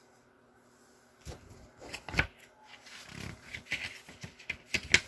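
Pages of a paperback picture book being turned and handled: irregular paper rustling with a few sharp clicks, starting about a second in.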